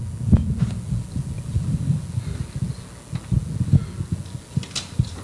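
Handling noise on a microphone: irregular low thumps and rubbing, with a few sharper knocks, about half a second in and again near the end.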